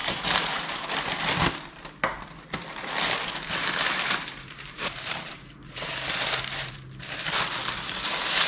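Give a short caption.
Honeycomb kraft-paper packing crinkling and rustling as it is pulled apart by hand.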